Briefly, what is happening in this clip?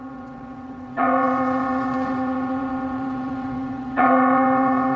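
A single church bell tolling slowly. It fades in.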